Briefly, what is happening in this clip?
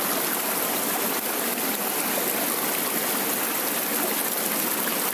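Small rocky stream flowing and splashing over stones, heard close to the water as a steady sound of running water.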